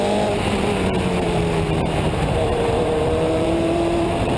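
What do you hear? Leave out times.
Formel Masters race car's VW 1.6-litre four-cylinder engine heard on board at speed, its pitch climbing steadily through each gear and dropping at each of several gear changes, with one slower fall as it comes off the power.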